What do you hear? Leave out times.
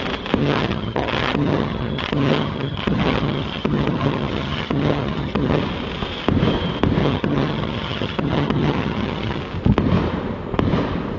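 Aerial fireworks going off in a dense, continuous barrage of bangs and crackling bursts.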